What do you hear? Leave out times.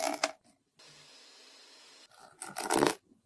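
Kitchen things being handled around a glass mixing bowl: two clusters of short, sharp clicks and knocks.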